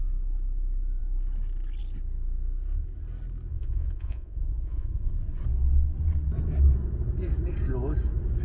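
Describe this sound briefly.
Steady low rumble of a car driving, heard from inside the cabin.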